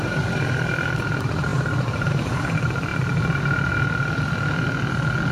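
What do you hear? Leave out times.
Steady outdoor street noise, mainly a motor vehicle engine running.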